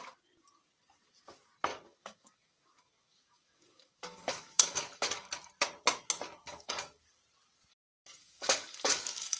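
A wooden spatula knocking and scraping against a metal pot as sliced garlic is stirred in melted butter, in a quick run of knocks in the middle. About eight seconds in, a sizzling hiss of the garlic frying in the butter sets in.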